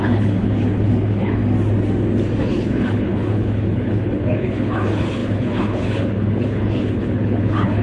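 Indoor skydiving vertical wind tunnel running: a loud, steady rush of air from the tunnel's fans with a constant low hum underneath.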